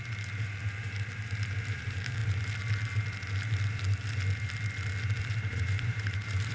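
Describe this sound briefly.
Snowmobile engine running steadily under throttle.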